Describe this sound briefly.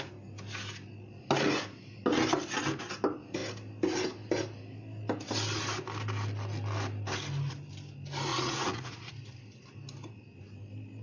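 Steel spatula scraping soft, fluffy freezer frost.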